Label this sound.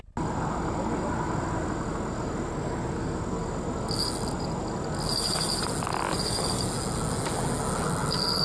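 insects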